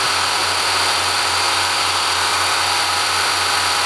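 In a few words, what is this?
milling machine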